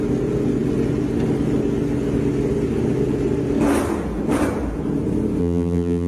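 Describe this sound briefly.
Ducati Panigale V4's V4 engine running through a Termignoni exhaust, freshly started and idling steadily.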